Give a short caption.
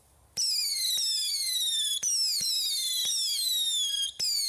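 Bright Star Fireworks Screaming Ion Storm 200-shot barrage firing screaming mini missiles.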